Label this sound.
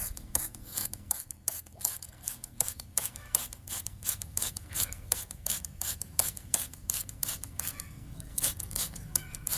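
spray bottle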